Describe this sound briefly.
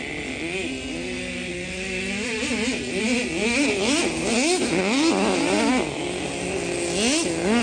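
Nitro RC truck's small glow-fuel engine running and revving up and down again and again as it is driven, its pitch rising and falling. It is loud in several stretches, with quieter running between them.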